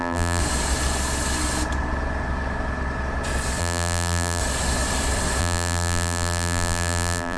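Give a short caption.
Airbrush spraying paint onto a small plastic model propeller, its hiss of air and paint stopping and starting in many short and long bursts.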